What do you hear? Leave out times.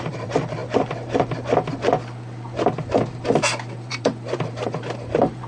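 Chef's knife mincing shiitake mushrooms on a plastic cutting board.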